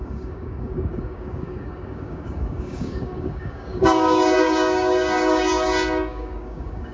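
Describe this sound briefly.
Nathan K3LA three-chime air horn on a freight locomotive: one long blast, a short blast.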